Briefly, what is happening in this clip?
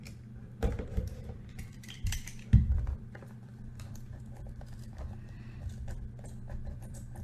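Handling sounds from opening a sealed trading-card case.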